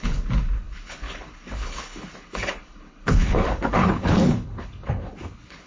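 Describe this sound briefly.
Motorcycle seats being set back onto the bike and pushed into place: a run of clunks and knocks.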